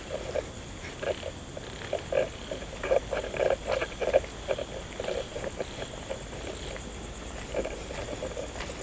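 Footsteps walking on concrete, an irregular run of short scuffs and knocks, over a faint steady high-pitched insect chorus.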